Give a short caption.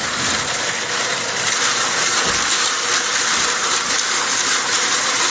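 Crushed ice grinding and rattling against copper ice-cream canisters that are turned and stirred by hand in tubs of ice, churning old-style artisanal gelato.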